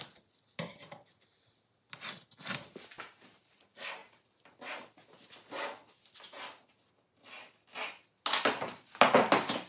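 Pencil scratching on mahogany plywood in short strokes as lines are drawn along a square and an aluminium straightedge. Near the end come louder knocks and rubbing as the straightedge and its clamp are handled.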